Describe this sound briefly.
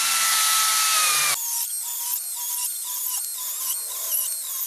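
Makita 40V XGT brushless top-handle chainsaw cutting through a square softwood post under heavy feed pressure.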